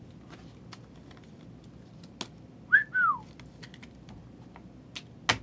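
A short two-note whistle about three seconds in, a quick rise and then a longer falling glide, amid a few light clicks and taps of trading cards being handled.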